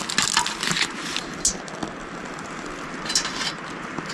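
A small folding camp stove with solid fuel tablets and a metal pot being handled on dry leaves: a quick flurry of crackly clicks and rustles in the first second, then a single sharp click, with a few faint clicks later.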